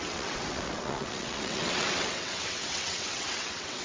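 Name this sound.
whale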